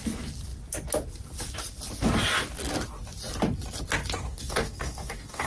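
Light, scattered clicks, taps and rustles of gloved hands fitting a motorcycle handlebar lever onto its perch, metal and plastic parts knocking together faintly.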